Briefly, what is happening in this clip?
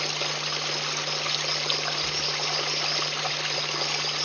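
Small forest stream splashing steadily over rocks in a little cascade.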